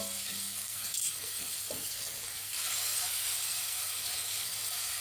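Chopped onions with ginger-garlic paste and green chilli paste frying in oil in a kadai, a steady sizzle that grows a little louder about two and a half seconds in. A spatula being stirred through them gives a few short scrapes and taps in the first half.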